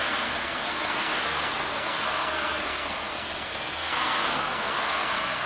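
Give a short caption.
Cars driving past on a rain-soaked road: tyres hissing on the wet asphalt with a low engine hum, over the steady sound of pouring rain.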